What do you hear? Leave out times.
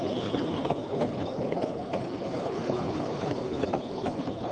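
Narrow-gauge passenger carriages rolling past, their wheels clicking steadily over the rail joints. After a cut.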